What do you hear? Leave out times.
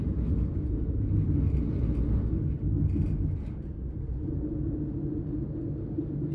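MVB NGT8D low-floor tram running, a steady electrical hum in several tones over a low rumble.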